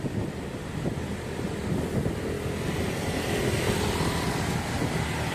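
Wind buffeting the microphone of a camera riding on a moving bicycle, a steady low rumble, with a motor vehicle running close by through the middle of it.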